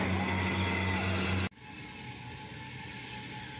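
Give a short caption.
Diesel engine of a Kubota DC-series rice combine harvester running steadily and loudly close by.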